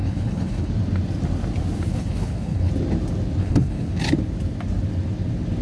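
Car driving on a wet road, heard from inside the cabin: a steady low rumble of engine and tyres, with a few light ticks and a sharper knock about three and a half seconds in.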